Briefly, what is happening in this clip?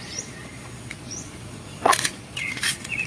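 Scattered sharp taps and clinks of eggs being cracked against a steel bowl and of kitchen handling, with small birds chirping in the background.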